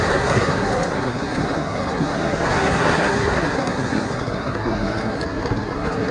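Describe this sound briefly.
Rushing wind and electric motor and propeller noise from an FPV flying wing in flight, heard through its onboard camera's microphone.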